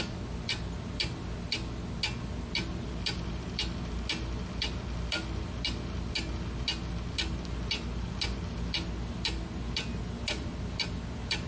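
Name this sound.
clock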